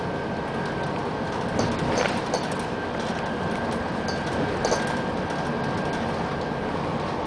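Moving bus heard from the upper deck: a steady rumble of engine and tyres on the road, with a faint steady whine that stops about six and a half seconds in and scattered light rattles and clicks from the bodywork.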